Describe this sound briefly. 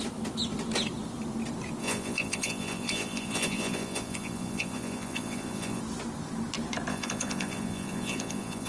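Scattered small metallic clicks and clinks as a stainless Sta-lok rigging terminal is tightened on wire with wrenches and handled, over a faint steady hum.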